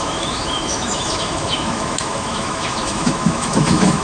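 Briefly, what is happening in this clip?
White wagtails calling.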